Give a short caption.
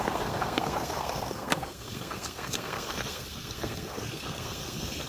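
Wind buffeting an outdoor phone microphone.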